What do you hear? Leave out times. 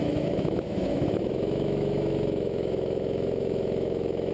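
Rental go-kart's engine heard from onboard, running under throttle.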